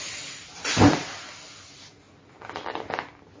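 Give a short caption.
Breath blown by mouth into the valve of an inflatable vinyl paddling pool: three long blows, each a steady rush of air, with short pauses for breath between them.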